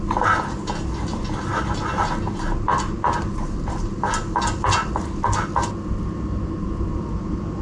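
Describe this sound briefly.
Pastry brush tapping and dabbing in the cups of a metal muffin tin as they are oiled.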